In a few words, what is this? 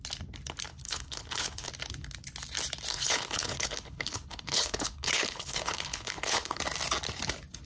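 booster pack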